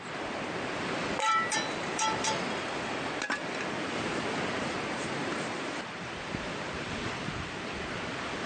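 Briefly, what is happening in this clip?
Steady wash of lake waves on the shore.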